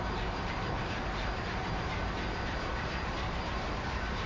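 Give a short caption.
Steady engine-room noise from the running main-engine turbocharger and the MAN B&W 7S60MC-C two-stroke diesel main engine: a heavy low rumble with a thin, steady high whine on top.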